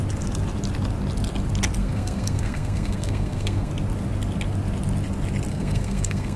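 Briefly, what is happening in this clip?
A wild canid chewing pasta: irregular sharp clicks and smacks of eating, over a steady low hum.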